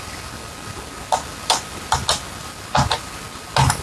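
A handful of separate clicks from a computer keyboard and mouse, about six spread out, the loudest near the end.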